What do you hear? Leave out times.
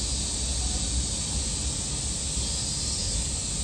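Steady background noise: a low rumble with an even hiss over it and no distinct event.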